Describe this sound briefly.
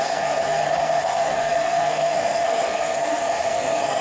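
Handheld heat gun blowing steadily: a rush of air with a steady motor whine, heating an epoxy-like finish on a wood trim panel to soften it for scraping off.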